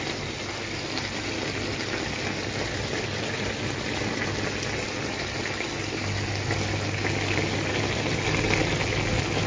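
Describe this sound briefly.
Pork chunks and onion sizzling and bubbling in their juices in a cast-iron frying pan, a steady crackling hiss.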